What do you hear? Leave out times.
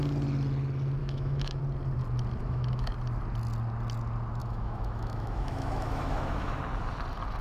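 Wind rumbling across the microphone of a handlebar-mounted camera on a moving bicycle.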